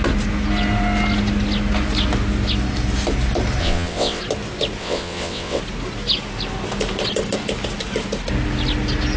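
Hens clucking in a quick run of short notes, with small birds chirping high and brief now and then. A low steady hum underneath drops away about three and a half seconds in and comes back near the end.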